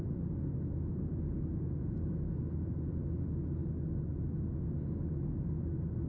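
Steady in-cabin noise of a Boeing 737-800 climbing: its CFM56 turbofan engines and rushing air heard from a window seat over the wing. It is a constant low rumble with a faint steady hum on top.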